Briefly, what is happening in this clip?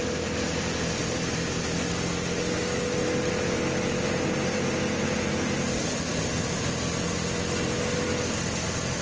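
Engine-driven paddy thresher running steadily while threshing paddy: a continuous machine drone with a hiss over it.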